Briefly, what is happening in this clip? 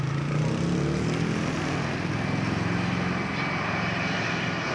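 Twin-engine jet airliner on final approach passing low overhead with its landing gear down.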